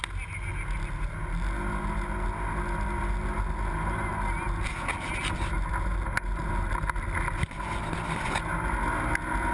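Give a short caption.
Side-by-side UTV engine running steadily as it drives along a rough dirt trail, with wind buffeting the microphone.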